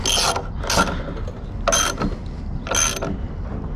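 Socket ratchet wrench clicking in five short bursts, about one a second, as the nut on an epoxy-anchored bolt is tightened down once the epoxy has set.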